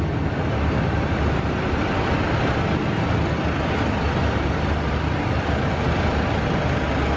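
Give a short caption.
Steady industrial noise from an aluminium melting furnace.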